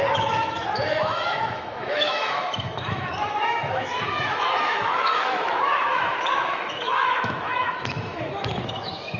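A basketball being dribbled on a hardwood court, with voices calling out on and around the court in a near-empty arena.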